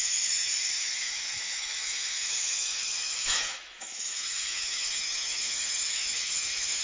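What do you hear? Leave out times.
Steady, loud hiss of air from a hand-held air tool on a red hose.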